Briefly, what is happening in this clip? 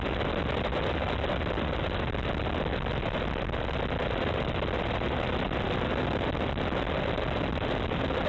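Kymco Quannon 125 motorcycle engine running under way, buried in heavy wind and road rush on a bike-mounted camera's microphone.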